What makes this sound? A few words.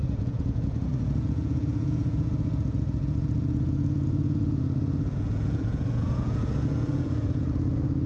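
motorcycle engine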